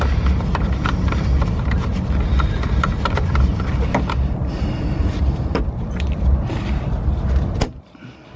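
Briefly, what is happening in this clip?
Ratchet wrench clicking in short runs as the bolt on the fuel filter's mounting bracket is tightened, with a few sharp metallic clicks and knocks. A steady low hum runs underneath.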